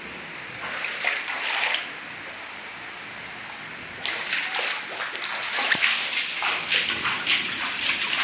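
Floodwater splashing and sloshing in irregular bursts over a steady hiss: a short burst about a second in, then denser splashing from about four seconds in.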